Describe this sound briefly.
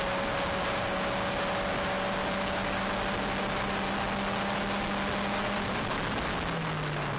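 Race car engine heard from inside the cabin, running hard over steady road and wind noise.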